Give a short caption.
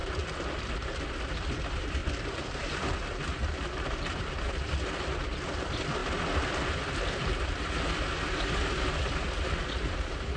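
Rain drumming on a car's roof and windshield, heard from inside the moving car over a low rumble of engine and road noise.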